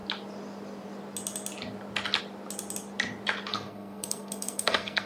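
Computer keyboard being typed on, several quick runs of keystrokes with short pauses between them.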